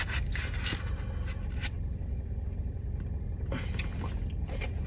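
A white plastic spoon scooping potato salad from a foam container, heard as a few faint clicks and scrapes over a steady low rumble in a car cabin.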